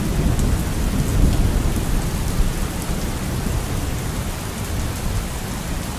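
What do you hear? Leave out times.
Steady rain falling, with two rolls of thunder.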